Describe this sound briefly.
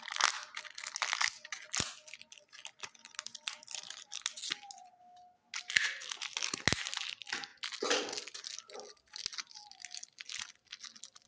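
Kinder Joy egg wrappers and a toy's clear plastic bag being crinkled and torn open by hand.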